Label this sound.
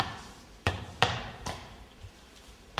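ball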